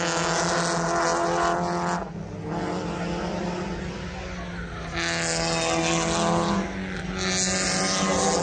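Mazda Miata race cars' four-cylinder engines running hard as the cars lap the circuit. The sound changes abruptly about two seconds in and again about five seconds in.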